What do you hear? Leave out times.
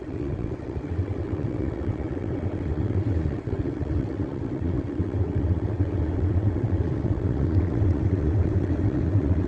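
Steady low diesel engine rumble from a tanker and its escort tug moving through the harbour, growing slightly louder.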